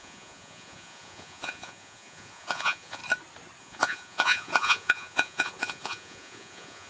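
A dozen or so sharp, ringing clinks of a plate against a clay cooking pot as chopped herbs are tipped and scraped off the plate into the pot. They come in three quick groups, the last and longest in the second half.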